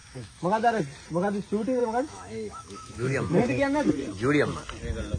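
Speech: people talking in short phrases, with brief pauses between them.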